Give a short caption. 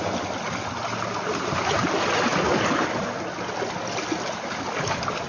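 Small sea waves lapping and washing against shore rocks.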